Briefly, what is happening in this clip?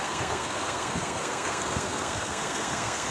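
Steady loud rush of floodwater churning over and through a river causeway.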